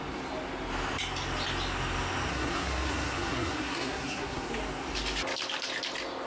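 Water and leftover mango pulp sloshing in a plastic mixer-grinder jar as it is capped and shaken, with sharp rattling knocks near the end, over the steady hum of an induction cooktop.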